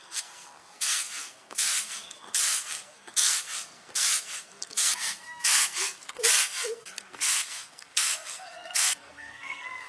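Broken rice being shaken and tossed in a woven bamboo winnowing tray: a steady series of dry, rushing swishes, roughly one every two-thirds of a second, as the grains slide across the bamboo, stopping about eight and a half seconds in. Near the end a bird calls with short repeated notes.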